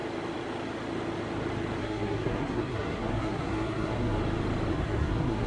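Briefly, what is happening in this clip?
Steady hum of an idling car engine, slowly growing a little louder.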